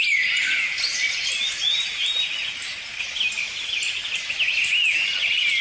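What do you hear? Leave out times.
Birds chirping and twittering continuously.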